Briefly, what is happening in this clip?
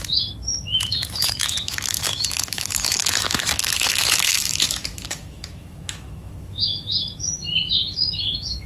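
Shiny wrapper of a Cadbury 5 Star chocolate bar crinkling and tearing as it is peeled open by hand, in three spells of dense crackle.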